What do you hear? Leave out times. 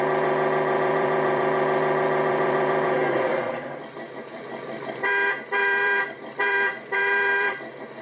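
A Tamiya multi-function control unit in an RC Toyota Tundra High Lift, playing simulated truck sounds through its speaker.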